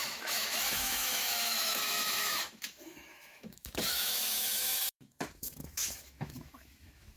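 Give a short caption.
Cordless drill running in two bursts.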